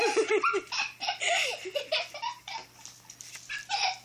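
Laughter: a loud run of quick laughs in the first second, then softer, scattered laughs and giggles.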